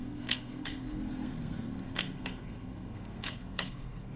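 Pronto leaf shutter on a Dr. August Nagel Vollenda folding camera being worked by hand: three pairs of sharp metallic clicks, the two clicks of each pair about a third of a second apart.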